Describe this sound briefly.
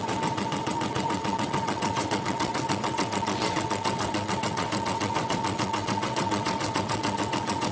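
YOKO embroidery machine running.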